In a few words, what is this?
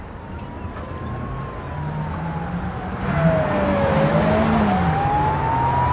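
siren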